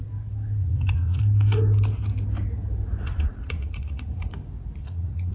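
Utility knife blade trimming the edge of two glued layers of leather: irregular small clicks and scrapes as the blade bites and the offcut strip peels away, over a steady low hum.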